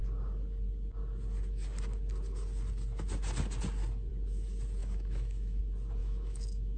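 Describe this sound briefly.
Rustling and scraping as hands handle plastic fashion dolls and their fabric dresses on artificial grass.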